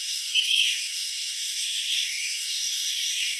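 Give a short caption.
Forest ambience.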